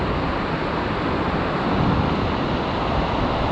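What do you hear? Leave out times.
Ocean surf breaking and washing in as a steady roar of noise, with wind buffeting the microphone.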